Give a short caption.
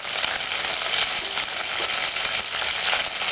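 Sliced onions and fresh mint leaves frying in hot oil in a steel pot.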